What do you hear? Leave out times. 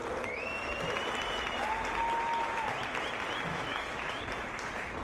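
Concert audience applauding, with a few cheers rising above the clapping.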